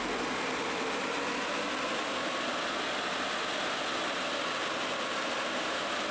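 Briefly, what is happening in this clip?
Volkswagen Golf 6 1.4 TSI turbocharged four-cylinder engine pulling under load on a chassis dynamometer during a power measurement run.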